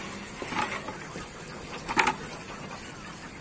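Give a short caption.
Water splashing and sloshing in a plastic bucket as a live fish is handled in it: a few short splashes.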